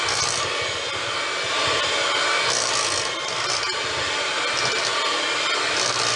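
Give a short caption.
Electric hand mixer running steadily, its beaters whipping chilled milk pudding and whipped cream in a stainless steel bowl.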